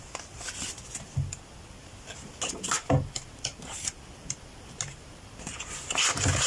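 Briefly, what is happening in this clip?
Pages of a cardstock paper pad being leafed through by hand.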